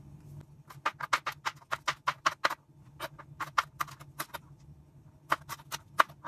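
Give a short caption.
Chef's knife chopping bird's eye chilies on a plastic cutting board.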